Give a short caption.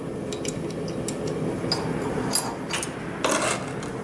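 Metal-on-metal knocks as the freshly pressed rivet is punched out of the steel rivet header with a 1/8 inch punch.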